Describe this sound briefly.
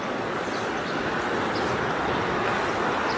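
Steady outdoor harbour ambience, a wide even noise.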